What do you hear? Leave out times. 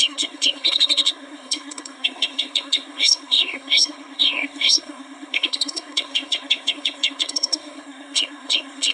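Long-tailed shrike (cendet) singing in rapid chattering phrases of short, sharp repeated notes, some sliding downward.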